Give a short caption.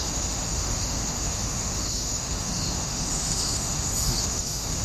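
Steady high-pitched insect chorus with a regular pulse, heard through a trail camera's microphone and sped up to double speed.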